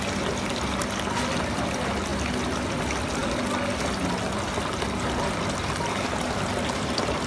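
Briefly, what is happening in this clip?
Water pouring steadily from the spout of a small faux-rock decorative fountain and splashing into its basin.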